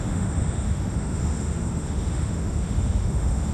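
Outdoor ambience of faint, high insect chirps repeating about once or twice a second, over a steady low rumble.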